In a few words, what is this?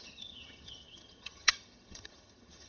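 bird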